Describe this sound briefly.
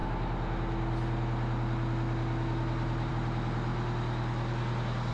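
Kenworth semi truck's diesel engine running steadily on a chassis dyno.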